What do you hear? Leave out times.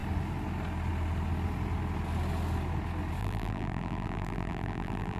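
Heavy diesel engine machinery running steadily with a deep, continuous drone.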